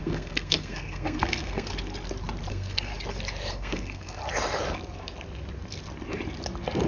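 Wet squishing of fingers mixing rice with curry on metal plates, with scattered small clicks and smacks of eating.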